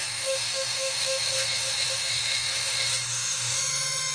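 Dremel rotary tool running at speed with a small grinding stone against a chainsaw chain's cutter tooth, sharpening it: a steady high motor whine with grinding over it, dipping briefly about three and a half seconds in.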